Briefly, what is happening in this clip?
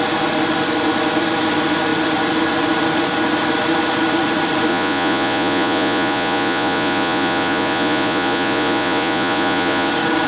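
Gravity-feed airbrush spraying paint with a steady hiss that breaks off for a moment a few times as the trigger is let go. Under it runs the steady hum of a small motor.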